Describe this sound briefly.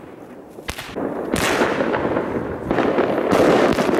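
New Year fireworks going off overhead.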